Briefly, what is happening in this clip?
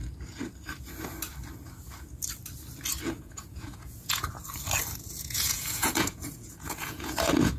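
Thin, flaky freezer frost being crunched and chewed.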